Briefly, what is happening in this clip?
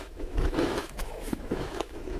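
Crunching and chewing of sugar-crusted frozen ice chunks: a dense run of crackling crunches throughout.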